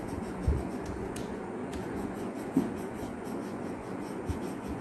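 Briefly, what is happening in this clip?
Coloured pencil scratching across paper in steady colouring strokes.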